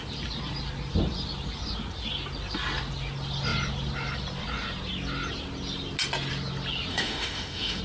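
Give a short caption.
Chickens clucking in the background, with a few sharp clinks of a utensil against an enamel plate.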